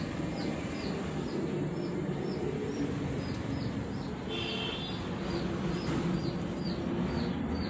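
A bird repeating a short falling chirp, evenly about two to three times a second, over a steady low background hum. A brief higher call breaks in about four and a half seconds in.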